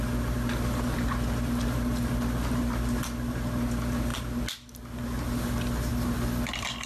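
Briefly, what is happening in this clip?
A steady machine hum and hiss with a constant low drone, the sound of a running appliance such as a fan.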